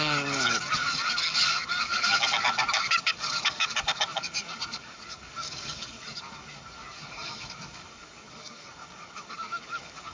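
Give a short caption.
Snow geese honking: a steady chorus of calls from the nesting colony.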